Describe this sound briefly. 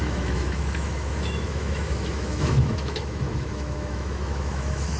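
Diesel engines of a Cat hydraulic excavator and a dump truck running steadily.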